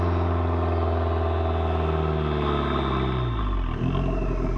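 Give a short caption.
Abarth 695 Biposto's turbocharged 1.4-litre four-cylinder heard right at its Akrapovič exhaust tailpipe while driving.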